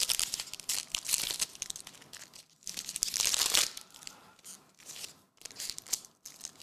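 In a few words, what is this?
foil wrapper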